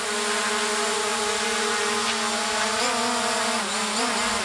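Small quadcopter drone's propellers buzzing steadily while it hovers, the pitch wavering and sagging from about three seconds in as the drone is caught by hand.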